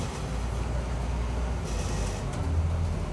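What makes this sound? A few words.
bus engine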